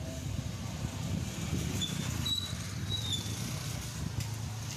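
A small motorcycle engine running close by, a steady low sound throughout, with a few short high squeaks about two to three seconds in.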